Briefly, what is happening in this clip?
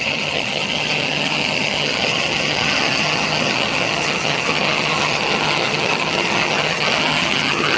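A creek in flood: muddy floodwater rushing and churning in a steady loud noise that grows louder as the microphone nears the torrent.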